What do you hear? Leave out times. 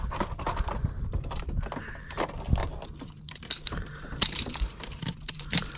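Fishing pliers and hands working a hook out of a jack's mouth, giving scattered clicks, knocks and rustling as the fish shifts in a cloth.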